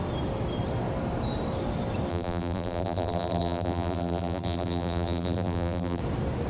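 Steady low outdoor background rumble, with small birds chirping in the distance and a short, fast bird trill about two and a half seconds in.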